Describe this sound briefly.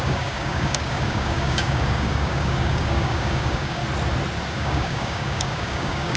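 A steady low hum throughout, with scattered light clicks as a plastic automotive fuse is worked into its slot in a car's under-hood fuse box.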